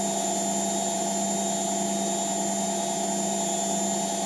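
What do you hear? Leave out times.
Pro Action A105QW front-loading washing machine spinning steadily at 800 rpm in its final spin: a constant motor and drum whine that holds one pitch throughout.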